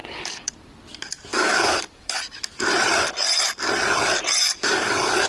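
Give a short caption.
Round chainsaw file rasping by hand across the cutting teeth of a saw chain.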